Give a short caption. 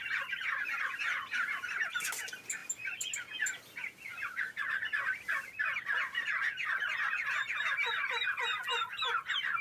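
A flock of three-month-old turkey poults calling all together: a dense, unbroken chorus of many overlapping high-pitched chirps.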